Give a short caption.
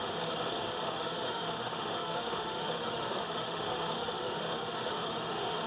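Air compressor running steadily.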